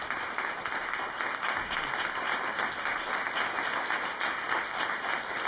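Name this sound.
applause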